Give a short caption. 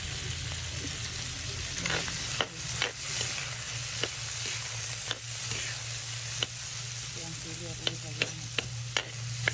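Sliced red chilies, shallots and garlic sizzling in hot oil in a black wok.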